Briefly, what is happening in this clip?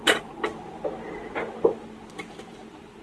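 Scattered light knocks, taps and rustles of hands handling a lino-printing ink roller and paper on a desk.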